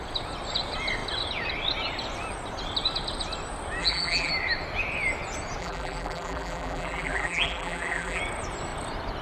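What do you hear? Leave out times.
Several songbirds chirping and singing in short, scattered calls over a steady background hiss.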